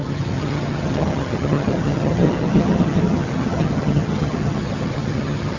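Thunderstorm: steady rain with a deep rumble of thunder that fades in, swells about one and a half seconds in and eases off toward the end.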